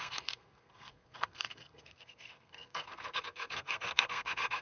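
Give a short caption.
Sandpaper rubbed back and forth in quick short strokes over the glued seam of a plastic model ship hull, sanding the seam line away.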